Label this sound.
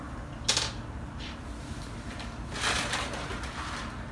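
clicks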